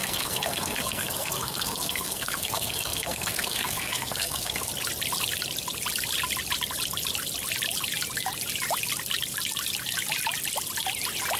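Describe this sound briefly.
Small mountain creek splashing and trickling over rocks, a steady rush of running water.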